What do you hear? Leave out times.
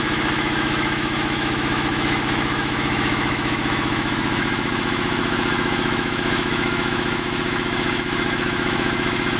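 Small stationary engine running steadily, powering a concrete block-making machine.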